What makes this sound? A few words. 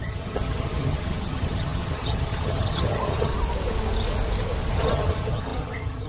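insects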